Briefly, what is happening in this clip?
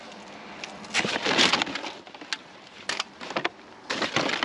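Trash being rummaged through in a dumpster: clear plastic wrap and cardboard soda cartons crinkling and crackling as they are pulled out.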